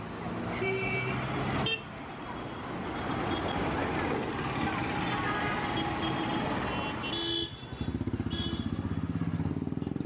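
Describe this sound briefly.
Busy city street traffic: bus, taxi and car engines running past close by, with frequent short horn toots. The sound changes abruptly a few times.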